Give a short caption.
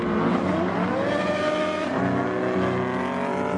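Sports car accelerating hard down a drag strip, its engine rising steadily in pitch.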